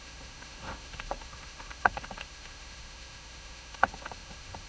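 Light knocks and clicks around a plastic fishing kayak, most likely gear being handled against the hull, over a faint low rumble. Two sharp clacks stand out, about two seconds and four seconds in.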